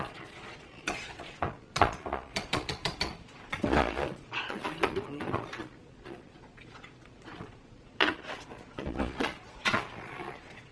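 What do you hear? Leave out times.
A utensil knocking, clinking and scraping against a saucepan as mashed potatoes are stirred and mashed, in irregular taps and scrapes throughout.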